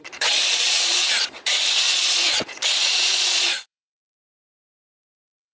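Miter saw cutting into a pine 4x4 in several short passes to clear a bevelled notch to a set depth. The cutting comes in four short pieces with brief breaks between them, then stops about three and a half seconds in.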